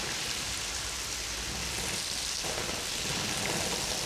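Pool water feature pouring a stream of water into a swimming pool: a steady rushing splash, with splashing from a swimmer on an inflatable ring in the falling water.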